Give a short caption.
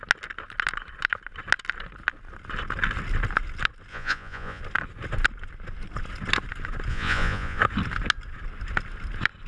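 Downhill mountain bike descending a dirt trail at speed: knobby tyres rumbling over dirt and rocks, with frequent sharp knocks and rattles from the bike over bumps and wind buffeting the microphone.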